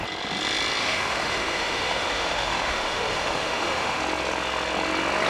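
Flylight PeaBee flexwing microlight's engine and propeller running at low power while the trike taxis over grass. Near the end the engine note rises and grows a little louder as the throttle is opened.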